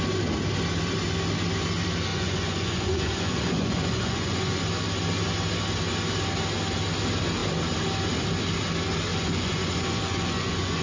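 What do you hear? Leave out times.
A powered-up Okuma 2SP-150H dual-spindle CNC chucker gives a steady machine hum with several held tones, and a few faint knocks come through it.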